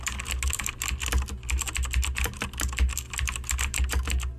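Fast typing on a keyboard: a quick, uneven run of key clicks with a short pause near the end, over a low steady hum.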